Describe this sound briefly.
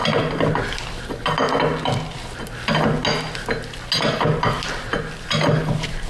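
Ratchet wrench clicking in short runs as it tightens a hydraulic filter housing, with metal clinks.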